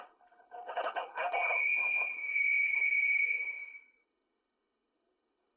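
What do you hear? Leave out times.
Walkie-talkie sounds: a few short bursts of crackle.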